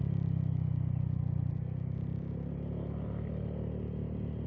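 Motor scooter engine running under way, with road noise, heard from the rider's seat. It is a little louder for the first second and a half, then eases to a steady lower hum.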